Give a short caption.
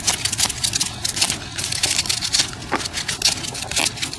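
Sped-up rustling and crinkling of folded paper units being handled and pushed into a modular origami swan: a dense, continuous crackle of fine clicks.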